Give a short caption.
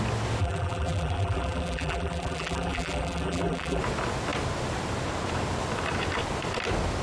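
Small, irregular clicks and ticks as a washer and wing nut are fitted and spun by hand onto a brass bolt through a wooden chair leg.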